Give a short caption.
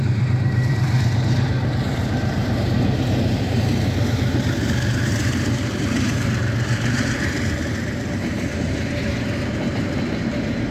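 A freight train rolls through a level crossing.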